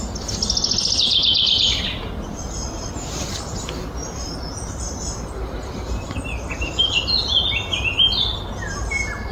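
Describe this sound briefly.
Songbird singing.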